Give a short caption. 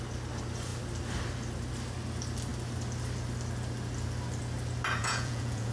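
Chopped asparagus stems sizzling in rendered guanciale fat in a frying pan.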